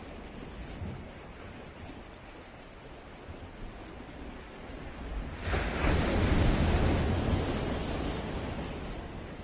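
Ocean surf washing steadily, with one wave breaking loudly about five seconds in and slowly dying away.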